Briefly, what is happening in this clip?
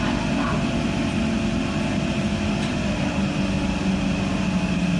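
Kawasaki-Kinki Sharyo C151 metro train with permanent-magnet synchronous (PMSM) traction motors running, heard from inside the car: wheel and running noise under several steady motor whines.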